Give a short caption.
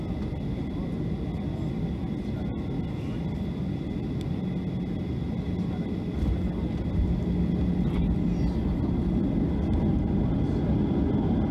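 Jet airliner heard from inside the cabin on landing: dense engine and rushing-air noise with a steady high whine.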